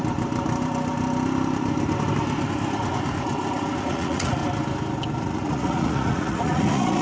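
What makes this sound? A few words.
outboard motor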